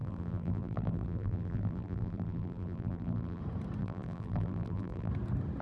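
Aerial fireworks shells bursting over water, heard as a dense, uneven low rumble of booms. Scattered sharp pops and crackles come through, several of them about four to five seconds in.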